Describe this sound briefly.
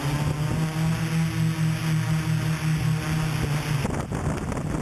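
Hexacopter's brushless motors and propellers running, heard loud and close from the onboard camera as a steady low hum.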